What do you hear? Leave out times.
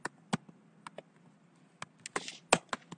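Computer keyboard keystrokes: about a dozen irregular clicks as code is typed.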